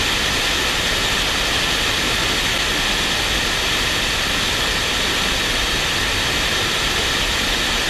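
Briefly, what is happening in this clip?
Steady rushing of a mountain stream's flowing water.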